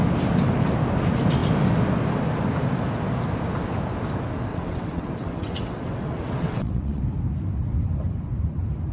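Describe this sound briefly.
Tropical forest ambience.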